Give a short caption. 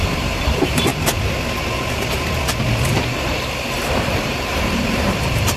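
Steady low background rumble.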